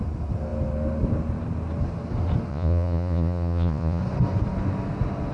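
Vehicle engine running steadily with road rumble, heard from inside the cab while driving. A couple of sharp jolts come near the end as the vehicle hits bumps.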